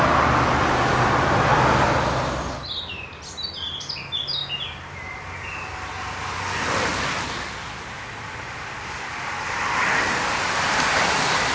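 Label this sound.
traffic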